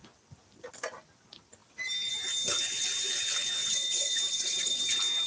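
Kitchen tap turned on about one and a half seconds in, water running faintly and steadily into the sink with a thin whistle as hands are washed, then shut off right at the end.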